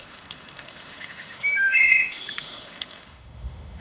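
Water trickling and gurgling, with small splashy clicks and brief ringing tones. It swells in the middle and dies away shortly before the end.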